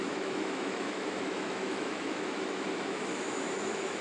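Stationary New York City subway train of R62A cars standing at the platform with its doors open, giving a loud, steady rushing hum from its running equipment.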